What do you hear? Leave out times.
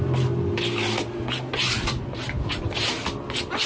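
Glue being spread over a plywood panel with a flat hand spreader.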